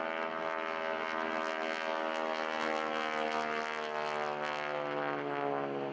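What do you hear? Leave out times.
North American SNJ-5 Texan's Pratt & Whitney R-1340 Wasp radial engine and propeller running at power overhead, a loud, rasping drone.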